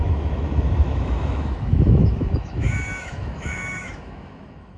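A bird gives two short harsh calls, each about half a second long, over a steady low outdoor rumble. A dull thump comes shortly before the calls, and the ambience fades out near the end.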